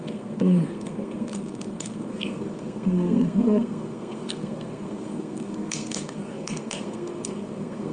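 Close-up chewing and lip-smacking while eating crab, with scattered sharp clicks as the crab shell is picked apart. Several clicks come close together about six to seven seconds in.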